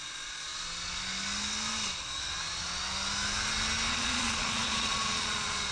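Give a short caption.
Suzuki GSX650F's inline-four engine heard from the rider's seat.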